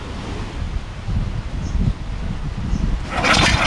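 Recoil starter cord of a small petrol boat engine yanked hard about three seconds in, a short whirring rasp as the engine cranks over but does not catch. A failed start on an engine the locals are trying to repair, with low knocking and handling noise before it.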